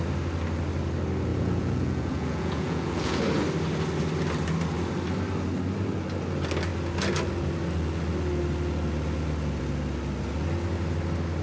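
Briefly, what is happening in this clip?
Caterpillar 312 hydraulic excavator's diesel engine running under digging load, its note shifting a few times as the hydraulics work. Several sharp clanks and knocks of the steel bucket against dirt and stones.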